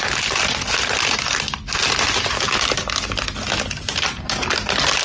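Brown kraft-paper advent bag crinkling as it is handled and torn open by hand, a continuous run of crackles with brief lulls about two seconds and four and a half seconds in.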